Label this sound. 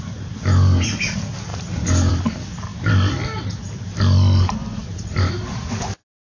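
animal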